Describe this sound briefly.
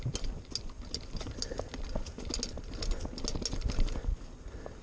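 Mountain bike rolling over a rough, leaf-strewn dirt trail.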